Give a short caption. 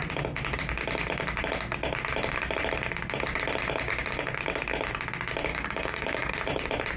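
Fast typing on a Leobog Hi8 keyboard with factory-lubed Leobog Greywood V4 linear switches, a polycarbonate plate and PBT Cherry-profile keycaps, a dense run of keystrokes. A few light clicks come first, before the typing begins.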